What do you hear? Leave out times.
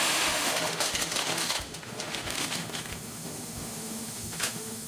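Ice cubes poured from a plastic bag into a cauldron of carbonated punch, clattering and crunching against each other and splashing into the liquid, with the bag rustling. Later hands stir through the floating ice, with a couple of sharp clicks.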